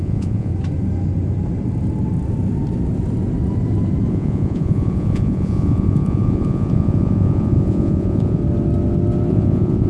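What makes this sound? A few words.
jet engine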